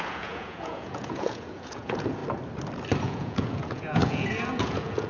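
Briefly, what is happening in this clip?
Basketballs bouncing irregularly on a gymnasium's wooden floor, a scatter of sharp thuds, over the steady background chatter of children.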